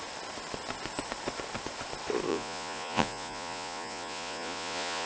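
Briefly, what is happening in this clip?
Light, irregular clicks and rustles of close handling.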